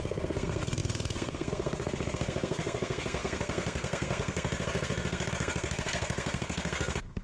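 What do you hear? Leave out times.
Minibike's small engine running, with its speed and loudness rising and falling a little.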